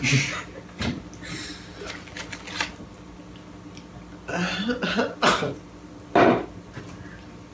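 A man coughing and clearing his throat several times, the two sharpest coughs coming about five and a half and six and a half seconds in.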